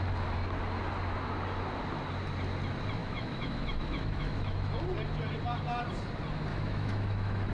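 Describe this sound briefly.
Bugatti Chiron's quad-turbo W16 engine idling loudly, heard close behind its exhaust, with a steady low hum.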